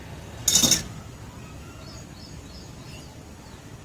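A metal jar lid being handled, with one short scraping clink about a second in. Faint bird chirps follow in the background.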